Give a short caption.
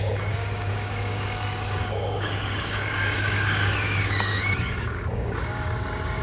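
Electric motors and gears of a radio-controlled excavator whining, rising and falling in pitch as it works its arm and loads sand into an RC dump truck.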